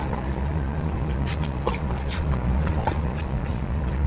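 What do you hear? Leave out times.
Tennis rally on a hard court: sharp pops of the ball struck by rackets and bouncing, several over the stretch.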